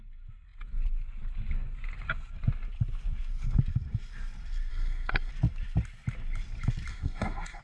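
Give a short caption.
Close rustling of grass and the knocking of rifle and gear against a body-worn camera as a player crawls and shifts through grass, over a low rumble.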